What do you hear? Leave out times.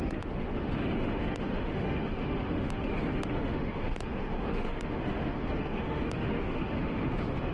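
Wind rushing over the microphone, mixed with the Kawasaki Versys 650's parallel-twin engine and tyre noise, at a steady cruise of about 90 km/h. Scattered faint clicks run through it.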